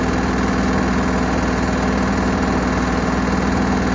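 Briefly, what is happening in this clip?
Gorenje UseLogic front-loading washing machine on a spin-only cycle, the drum spinning at a steady speed with an even motor hum and whine.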